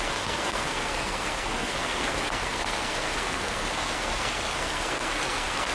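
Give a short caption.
A steady, even hiss with scattered small ticks and taps.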